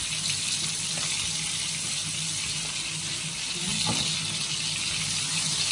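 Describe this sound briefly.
Ribeye steaks sizzling in butter in a frying pan, a steady hiss. A few light clicks of a spoon against the pan as the butter is spooned over the steaks.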